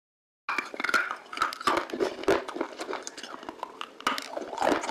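Close-up crunching and chewing of pieces of fired clay pot, a quick, irregular run of sharp crunches that starts just under a second in.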